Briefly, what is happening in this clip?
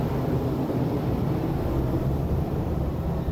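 Steady, unchanging hum of a Tokyu 300 series light-rail tram standing at the platform with its doors open, its on-board equipment running.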